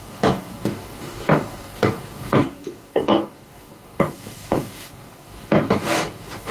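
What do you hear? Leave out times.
Rolling pin knocking and clacking against a marble pastry board as dough is rolled out, in irregular sharp taps throughout.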